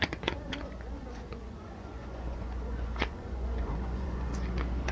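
Light clicks and taps of a small cardboard cream carton being handled and its end flap worked open: a quick cluster in the first second, then a few single clicks, over a low hum that comes up about halfway.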